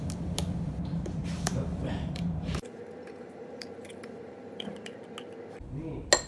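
A metal spoon clicking against a glass dessert bowl and a foil yogurt pouch while plain yogurt is squeezed and scooped out, with scattered light clicks throughout. Two sharp taps about six seconds in are the loudest.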